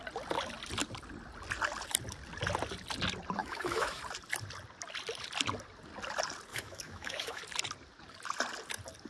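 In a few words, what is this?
kayak paddle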